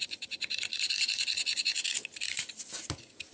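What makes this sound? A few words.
knife scraping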